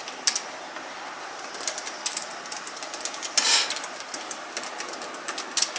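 Fingers typing on a laptop keyboard: quiet, irregular key clicks, with one louder clatter a little before three and a half seconds in.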